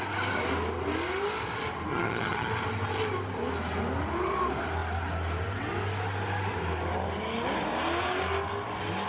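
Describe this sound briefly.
Drift cars sliding around a track, their engines revving up and falling back again and again as the drivers work the throttle, with tyres screeching.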